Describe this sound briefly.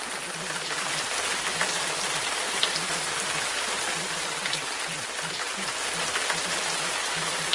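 Steady rain noise with faint scattered drip ticks.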